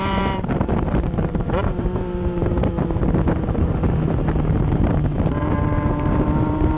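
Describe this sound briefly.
2012 Triumph Street Triple's 675 cc inline three-cylinder engine at high revs on track, heard on board, its pitch climbing under throttle and dropping sharply several times with gear changes and braking into corners.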